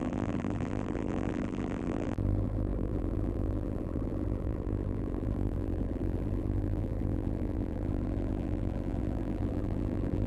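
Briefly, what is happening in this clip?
A wooden fishing boat's engine running steadily while the boat is under way: a loud, even drone with a low hum.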